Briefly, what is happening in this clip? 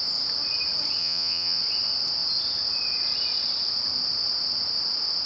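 Steady high-pitched drone of a summer insect chorus.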